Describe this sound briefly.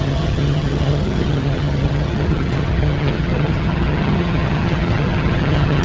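City street ambience: a steady low rumble of traffic.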